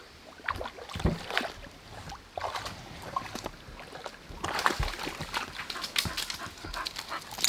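A dog in a shallow creek, with faint, irregular splashing and lapping.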